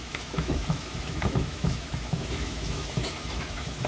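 Onions, peppers and herbs sizzling in oil in a frying pan while being stirred, with a utensil scraping and knocking against the pan many times.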